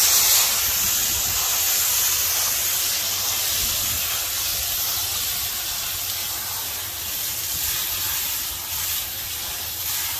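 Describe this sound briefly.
Water from a hose spray wand hissing steadily as it is sprayed through a dirty air-conditioner condenser coil from the inside, washing the built-up dirt out through the fins.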